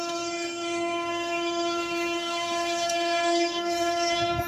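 Horn of the approaching Ananya Express locomotive sounding one steady blast of about five seconds, then cutting off.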